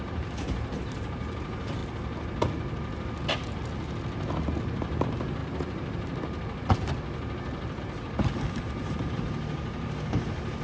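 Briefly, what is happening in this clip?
Front-loader garbage truck's diesel engine idling while trash carts and boxes are knocked into its carry-can container.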